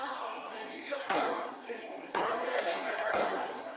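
Three sharp knocks about a second apart, each echoing briefly as in a large hall, over a faint murmur of voices.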